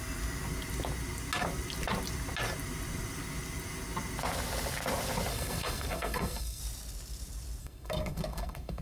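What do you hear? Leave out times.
Cooking preparation with no speech.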